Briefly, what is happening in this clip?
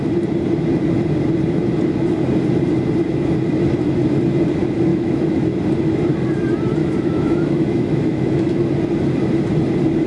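Cabin noise inside a Ryanair Boeing 737-8200 during descent: the steady rumble of its CFM LEAP-1B turbofan engines and the air rushing past the fuselage, with a faint steady high whine.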